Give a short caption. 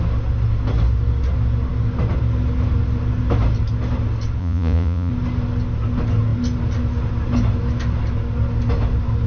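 Inside a KiHa 120 diesel railcar on the move: steady diesel engine drone with frequent clicks and knocks from the wheels on the track.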